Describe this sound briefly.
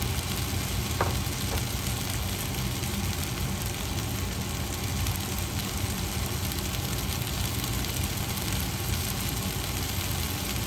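Food frying in a pan: a steady sizzle over a low, even hum.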